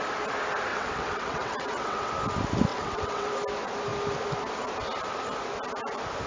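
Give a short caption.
Insect trilling: one steady, unbroken high-pitched tone.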